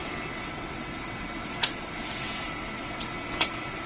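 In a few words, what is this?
keyboard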